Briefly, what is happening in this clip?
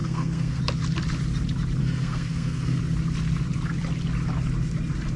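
A boat motor running with a steady low hum, with scattered small clicks over it.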